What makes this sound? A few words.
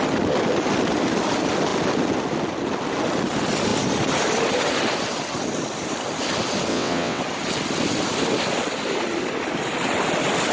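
waves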